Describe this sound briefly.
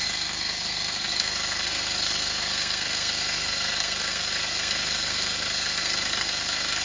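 Air-cooled Yanmar diesel engine of a small 1.5 kVA generator running steadily, just after being started.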